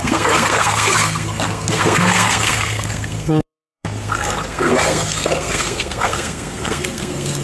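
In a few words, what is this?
wading water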